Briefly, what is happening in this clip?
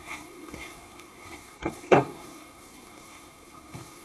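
Fingers gathering rice and rajma from a stainless-steel thali: a few scattered soft taps and scrapes of fingertips on the steel.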